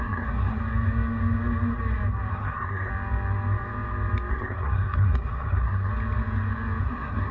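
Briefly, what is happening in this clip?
Peugeot 106 rally car's four-cylinder engine heard from inside the cabin.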